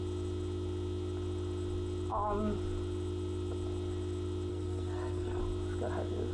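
Steady electrical mains hum, with a brief wordless vocal sound about two seconds in and a few faint murmurs near the end.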